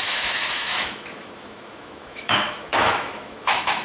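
Aerosol can of cleaning liquid sprayed through a straw nozzle onto a phone's LCD: a hiss lasting about a second, used to soften leftover glue. Then, about two and a half seconds in, several short sharp scrapes and knocks as the glue is worked at on the screen.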